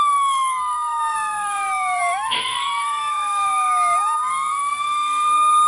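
Wailing siren, two siren tones overlapping, each falling slowly in pitch over about two seconds and then sweeping quickly back up, over and over.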